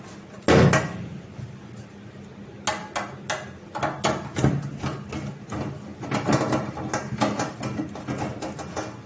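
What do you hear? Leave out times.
Screwdriver turning out the small screws of an NVR's sheet-metal cabinet, with scattered metal clicks, scrapes and light knocks as the tool and case are handled.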